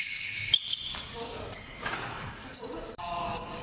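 A basketball bouncing on a gymnasium floor as players dribble, with a sharp bounce a little under a second in. Players' voices carry through the hall.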